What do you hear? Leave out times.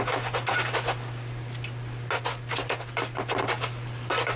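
Fingers pressing and rubbing pieces of marinated chicken breast into dry panko breadcrumbs in a stainless steel tray: crisp, scratchy crunching in irregular flurries with short pauses between.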